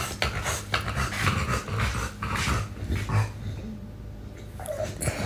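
An animal panting close to the microphone, in quick, irregular breaths.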